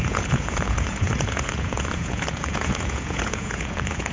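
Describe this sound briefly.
Steady rain, a dense patter of drops.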